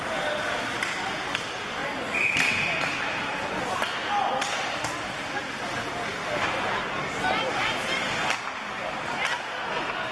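Ice hockey play in an arena: sharp clacks of sticks and puck, some near the start and several later, over crowd voices and skating noise, with a brief high steady tone about two and a half seconds in.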